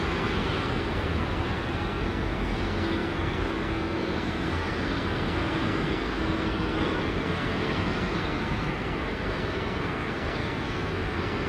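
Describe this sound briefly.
Steady outdoor background noise, a low rumble with a hiss over it.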